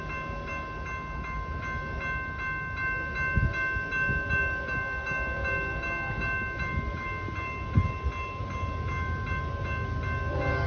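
Railroad crossing warning bell ringing steadily with an even, rapid pulse, over the low rumble of an approaching freight train that grows louder. Near the end the locomotive's horn starts to sound.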